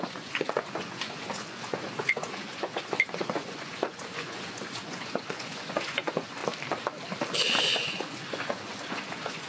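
Beer poured from a bottle into a pint glass, with a short splashing hiss about seven and a half seconds in and foam fizzing near the end, against heavy rain dripping in irregular drops.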